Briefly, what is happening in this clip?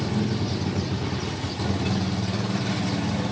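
A steady low mechanical hum, like an engine or motor running.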